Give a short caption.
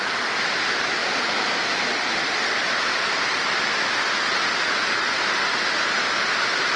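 Steady rain, a loud even hiss.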